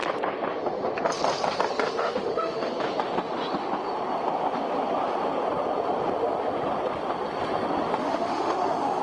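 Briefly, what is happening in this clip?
Narrow gauge steam train running, its wheels squealing thinly on a curve.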